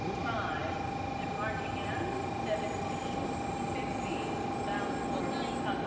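N700-series Shinkansen train rolling slowly along the platform as it draws to a stop: a low rumble under a steady high hum, with short chirp-like sounds repeating about once a second.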